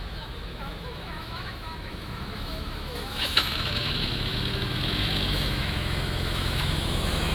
Zhongshan Rd., Hsiao Liouciou Island - Traditional Market
Traditional Market, Traffic Sound
Liuqiu Township, Pingtung County, Taiwan, 2 November 2014, 09:24